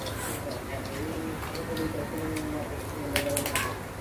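Eating at a table: soft clicks and rustles of plastic cutlery and paper takeout boxes, a cluster of sharper clicks near the end, over a steady low hum, with faint short, level-pitched notes in the background.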